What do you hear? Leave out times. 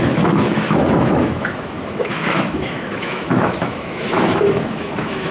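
Chopped raw apple pieces sliding and tumbling out of a metal bowl and dropping onto stretched strudel dough: an irregular run of soft knocks and clatters.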